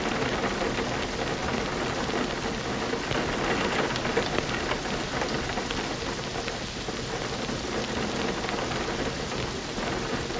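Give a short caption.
Steady, even rain falling, with no breaks or single loud events.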